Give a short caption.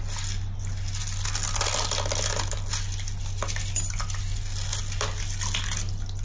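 A wet sponge coated in crystallized laundry-detergent paste squeezed and wrung by hand over a plastic tub, squelching as soapy blue liquid streams and drips back into the tub in irregular surges.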